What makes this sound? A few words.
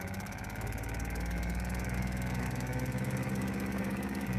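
outboard motor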